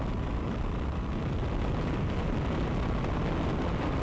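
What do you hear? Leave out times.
Supercharged Studebaker 289 V8 running hard under load, heard from the cockpit.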